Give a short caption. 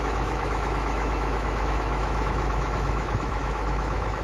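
Diesel tractor engine running steadily during sugar beet harvesting.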